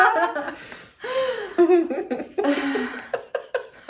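Two women laughing heartily in several bursts, with a quick pulsing laugh at the start.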